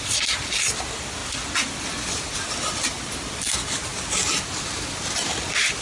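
Masking tape being peeled off the painted wooden body of a didgeridoo in short tugs: about ten brief, sharp rips at uneven intervals.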